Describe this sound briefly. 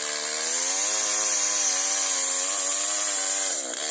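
Two-stroke chainsaw running at high throttle while ripping lengthwise along a log.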